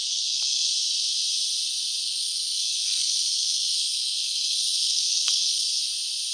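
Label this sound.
insects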